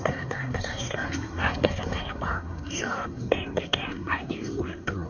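A woman whispering close to the microphone in short, breathy phrases, over a faint steady low hum.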